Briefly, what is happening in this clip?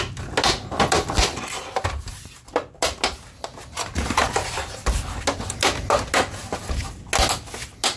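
Plastic top cover of a BenQ HT2050 projector being pressed onto its chassis: a long run of irregular sharp clicks and knocks as the snap clips seat and the plastic panels knock together.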